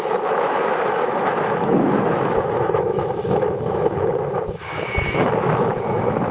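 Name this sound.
jet engine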